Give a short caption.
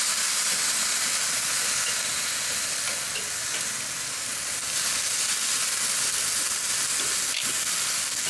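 Steaks and red peppers sizzling over hot charcoal on a Weber kettle grill as they are turned with metal tongs.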